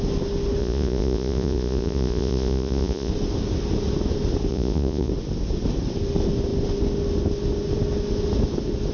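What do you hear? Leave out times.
Audi R8 cruising at freeway speed, heard from a hood-mounted action camera: heavy wind rushing over the microphone with a steady engine drone underneath.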